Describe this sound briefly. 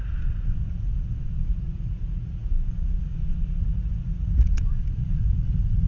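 Wind buffeting the microphone of an action camera on a mountain biker speeding down an asphalt road, a steady low rumble mixed with tyre noise.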